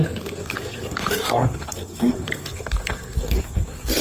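A short burst of voice at the very start and another brief murmur of voice about one and a half seconds in, with a few faint clicks and taps between, over low room sound.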